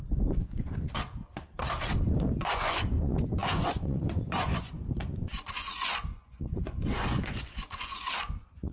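A steel trowel scraping wet cement mortar across a board and out of a metal bucket, then pressing it into a gap: a run of short, irregular scrapes.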